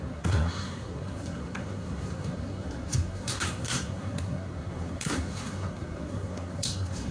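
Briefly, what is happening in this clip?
Large kitchen knife cutting through a raw spiny lobster's shell on a wooden cutting board: irregular cracks, crunches and knocks of the blade.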